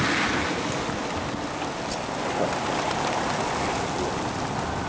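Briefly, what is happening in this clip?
Steady rain falling.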